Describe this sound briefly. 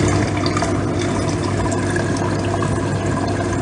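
Running water in a reef aquarium system, splashing and trickling over a steady low pump hum.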